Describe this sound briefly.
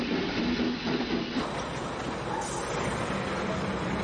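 Model railway trains running on a layout, with a steady hiss.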